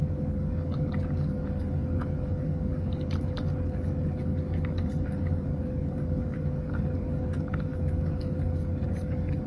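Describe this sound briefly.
A domestic cat eating chopped carrot mixed with bonito flakes from a ceramic bowl: steady chewing and crunching with many small clicks, over a constant low hum.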